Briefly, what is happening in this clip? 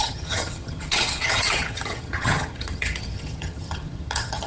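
Small glass nail polish bottles being handled and a plastic screw cap twisted open: a run of small clicks and scrapes.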